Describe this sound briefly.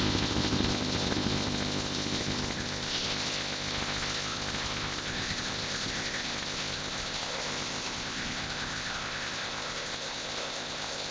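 Recorded Saturn V rocket launch noise played back loudly through a theatre's sound system: a dense, steady engine noise that holds level without a break.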